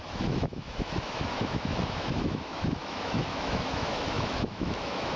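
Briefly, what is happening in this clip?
Wind buffeting the microphone: a steady rushing noise with gusty low rumbles that dips briefly a few times.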